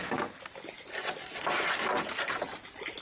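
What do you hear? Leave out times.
Machete chopping into a green bamboo pole.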